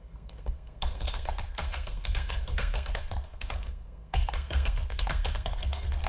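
Typing on a computer keyboard: a quick run of keystrokes entering a line of text, starting about a second in, with a short pause about four seconds in before the typing goes on.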